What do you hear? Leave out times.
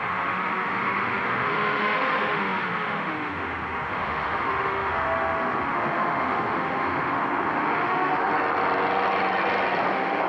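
Small diesel locomotive of a narrow-gauge beach train running with its engine note rising and falling, over a clattery rumble of the train moving along the track.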